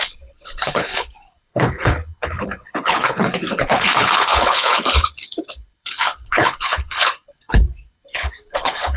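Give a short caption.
Trading-card pack wrappers and boxes being torn open and handled: irregular bursts of crinkling and tearing with many small clicks from cards and packaging, and a few dull thumps on the table.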